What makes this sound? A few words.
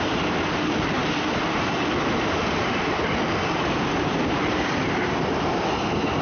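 train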